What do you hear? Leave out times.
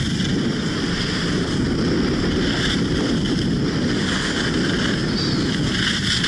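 Wind buffeting the microphone of a pole-held action camera during a downhill ski run, with skis hissing and scraping over hard-packed groomed snow.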